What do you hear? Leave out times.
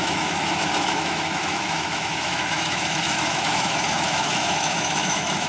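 Tractor diesel engine running under load, driving a mounted power reaper that cuts standing millet stalks.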